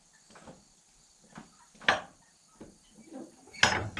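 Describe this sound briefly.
Railroad jack being pumped by its lever handle.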